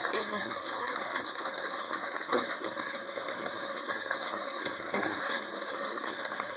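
Carrot jam syrup bubbling in a steel pot while a wooden spoon stirs it, with a few light knocks of the spoon against the pot.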